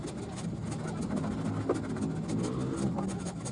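Jointer hand plane pushed along a wooden board, its blade shaving the surface with a dry scraping hiss.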